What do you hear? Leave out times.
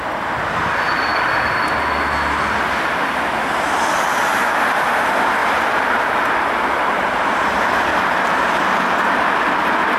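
Boeing 777-300ER's GE90 turbofans at taxi power as the airliner turns onto the runway: a steady distant jet rush.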